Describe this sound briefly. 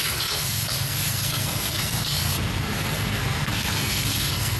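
Street ambience with a steady low traffic rumble, over which come many light clicks and rustles of plastic gloves and a plastic takeaway box being handled as food is packed.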